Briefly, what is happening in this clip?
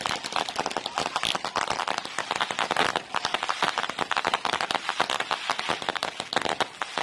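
Fireworks going off in a dense barrage: rapid crackling and popping of bursting aerial shells and firecrackers.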